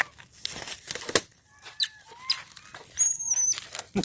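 Short squeaky animal calls, several rising chirps and one loud wavering high squeal about three seconds in, amid rustling and clicking.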